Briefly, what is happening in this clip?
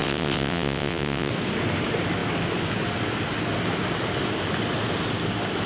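Steady wash of small waves and wind at the shoreline.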